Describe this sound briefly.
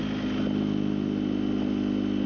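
Motorcycle engine running under way, its pitch rising and falling with the throttle.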